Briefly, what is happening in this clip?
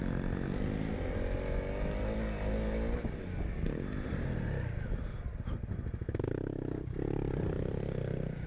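Honda CRF300L's single-cylinder four-stroke engine riding a rough dirt trail, its pitch rising and falling with the throttle. A few knocks and rattles from the bike over the rough ground.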